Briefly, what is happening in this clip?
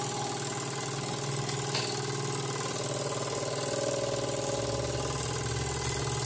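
Jensen 35 1/2 electrically heated toy steam engine running steadily, driving a model bandsaw by a thin belt, with a steady low running sound and hiss.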